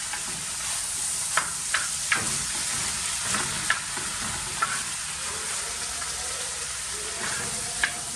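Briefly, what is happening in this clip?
Chicken, spinach and chard filling sizzling steadily in a frying pan while a wooden spoon stirs it, with scattered sharp clicks of the spoon against the pan.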